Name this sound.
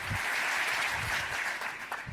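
applause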